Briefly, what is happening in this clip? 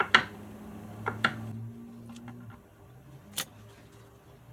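Small knife knocking on a wooden chopping board as cheese is sliced thin.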